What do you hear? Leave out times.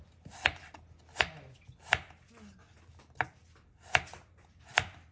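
Kitchen knife slicing green vegetable stalks on a wooden cutting board. There are nine cuts at a slow, even pace, each ending in a sharp knock of the blade on the board.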